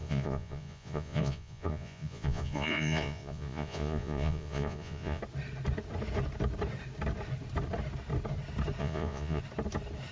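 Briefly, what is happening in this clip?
Small irregular clicks and scrapes of a braided faucet supply line's metal nut being hand-threaded onto a quarter-turn shutoff valve, over a steady low rumble.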